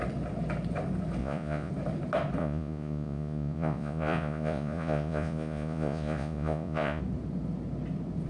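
A utensil stirring saucy ramen noodles in a clear plastic tub, with irregular taps and scrapes against the tub's sides over a steady low hum.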